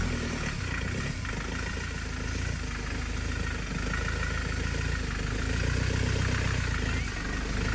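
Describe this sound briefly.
4x4 pickup's engine running at low revs as the vehicle crawls over, heard from beneath it.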